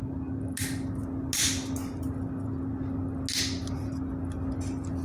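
Side-cutting pliers snapping through the edge of a printed circuit board to trim it down: three sharp cracks, about half a second in, near one and a half seconds in (the loudest) and just before three and a half seconds in.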